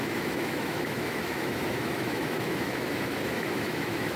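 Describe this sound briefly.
Mountain stream rushing steadily over rocks, white water spilling down a small cascade.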